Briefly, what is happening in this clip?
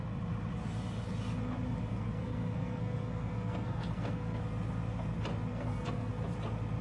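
Tracked excavator's diesel engine running steadily under hydraulic load while its tree-shear head works on a trunk, with several sharp cracks of splitting wood.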